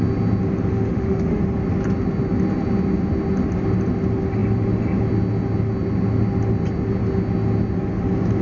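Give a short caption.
Boeing 767's jet engines running at taxi power, heard inside the cabin: a steady low hum with a held tone over it, unchanging throughout.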